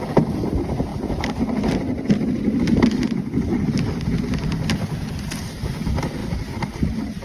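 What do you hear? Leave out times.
Dog sled running over a packed snow trail behind its dog team: a steady scraping rumble of runners on snow with irregular sharp knocks and clicks from the sled. Wind buffets the microphone.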